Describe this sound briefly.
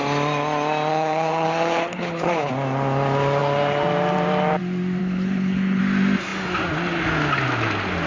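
Rally cars passing one after another at full throttle. Their engines rev up through the gears, with sharp drops in pitch at each shift.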